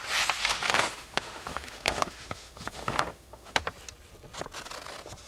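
Fine black sand ore being stirred and tumbled in a container: gritty scraping and rustling with many sharp grainy clicks, loudest for about a second near the start, then in uneven bursts.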